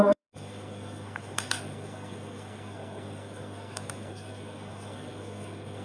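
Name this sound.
aquarium pump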